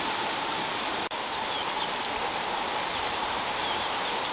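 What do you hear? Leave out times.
Steady rain falling, a continuous even hiss.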